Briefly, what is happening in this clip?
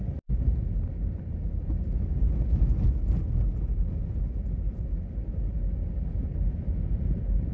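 Steady low rumble inside a moving car's cabin: engine and tyres rolling over a snow-covered street.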